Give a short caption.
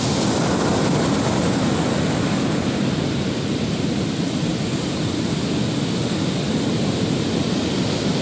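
Ocean surf breaking on a sandy beach: a steady rush of waves.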